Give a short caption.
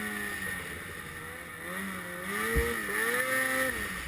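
Ski-Doo Summit XP 800 snowmobile's two-stroke engine being ridden hard, its revs rising and falling over and over.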